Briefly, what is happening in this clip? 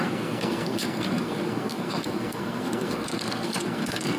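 Hinged patio door being handled and swung open: scattered faint clicks and rustles.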